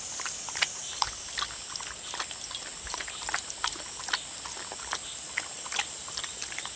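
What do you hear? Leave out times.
A dog eating wet seaweed soup from a dish.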